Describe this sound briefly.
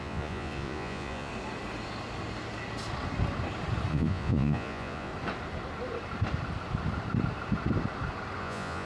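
British Rail Class 121 single-car diesel railcar running past at close range, its engine and wheels on the rails making a steady noise.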